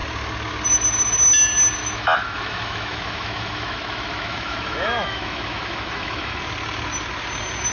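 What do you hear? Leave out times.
Fire trucks' engines running in a steady low rumble as the trucks drive slowly past.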